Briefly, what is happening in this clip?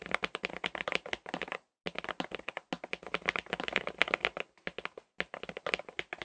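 Fast typing on a Lofree Edge gasket-mounted low-profile mechanical keyboard with Kailh POM 2.0 switches and stock PBT keycaps: a dense run of soft clacks with a few short pauses.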